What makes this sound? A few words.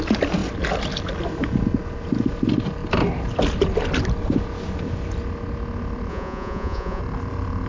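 fish splashing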